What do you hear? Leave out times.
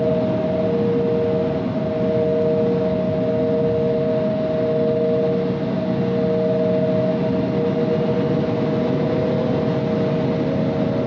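Jet airliner's engines heard inside the passenger cabin while the aircraft is on the ground.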